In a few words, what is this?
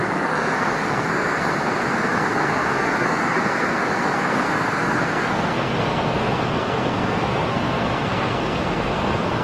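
waterfall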